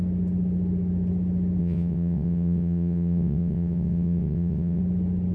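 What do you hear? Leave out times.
Fishing boat's engine running steadily: a constant low hum that never changes.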